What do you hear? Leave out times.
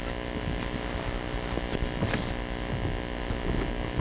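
Steady electrical mains hum from the hall's microphone and sound system, with a few faint knocks.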